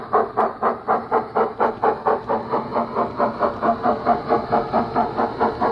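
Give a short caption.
Wheeltappers DCC sound decoder in a Bachmann 9F model steam locomotive, playing through the speaker in its tender.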